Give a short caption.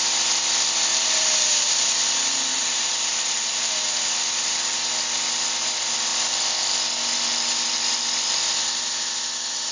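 Milling machine spindle running a small end mill through a brass gear, cutting out the spokes: a steady whine with several fixed tones and a high hiss of cutting, unbroken throughout.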